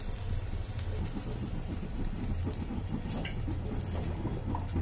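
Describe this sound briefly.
Eggplant slices sizzling as they shallow-fry in mustard oil in a pan, with a few sharp clicks and scrapes of a metal spatula turning and lifting them.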